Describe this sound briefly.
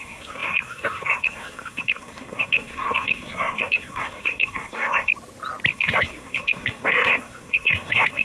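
Common quail calling over and over in quick, rhythmic runs of short notes: a recorded quail call of the kind played to lure quail.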